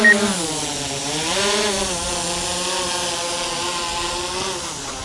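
DJI Mavic quadcopter drone's propellers whining as it hovers and manoeuvres, the pitch dipping and rising as the motors change speed. Rapid beeping, about four beeps a second, stops about half a second in.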